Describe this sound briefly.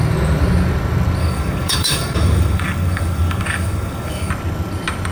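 A metal spoon clinking against steel spice cups and a small glass jar as spices are spooned out.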